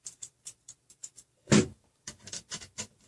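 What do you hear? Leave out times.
Small metal clicks and taps as a metal shaft coupler, its set screws and a small tool are handled and fitted onto a threaded rod.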